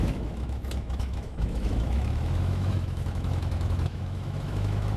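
Cessna 150's Continental O-200 four-cylinder engine running just after a cold start at freezing temperatures, which was hard to get going; it is uneven for about the first two seconds, then settles into a steady idle. Heard from inside the cabin.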